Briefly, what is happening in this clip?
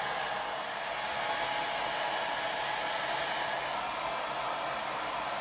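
Handheld hairdryer blowing steadily on a dog's wet coat: a rushing hiss with a faint steady whine.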